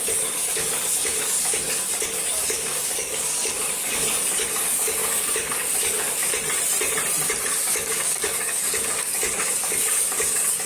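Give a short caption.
Single-cylinder stationary diesel engine running steadily, belt-driving the water pump of a vehicle-wash system, with a steady high hiss over it.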